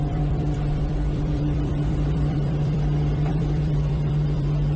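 Steady drone of an E-2C Hawkeye's twin turboprop engines and propellers heard from inside the cockpit, holding an even pitch and level as the aircraft climbs out just after a catapult launch.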